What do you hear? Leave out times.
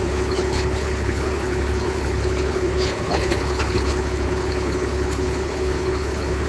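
IMT 539 tractor's three-cylinder diesel engine running steadily at working revs, heard from inside the cab while it drives a fertiliser spreader across the field.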